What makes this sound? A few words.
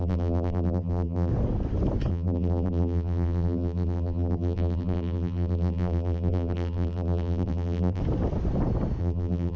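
wind noise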